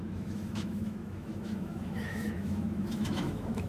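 Dover hydraulic elevator cab running with a steady low hum, with a few faint clicks and rattles.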